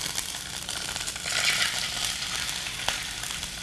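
Wet peeled hard-boiled eggs sizzling and spattering in hot mustard oil in a stainless-steel skillet. The crackle swells about one and a half seconds in, as another egg goes into the oil.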